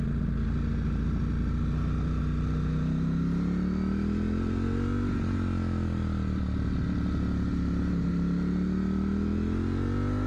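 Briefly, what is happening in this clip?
Ducati Streetfighter V4's V4 engine pulling through the gears: its pitch rises under throttle and drops with each upshift or easing off, several times over. The engine is being run in, so it is kept below 6,000 rpm.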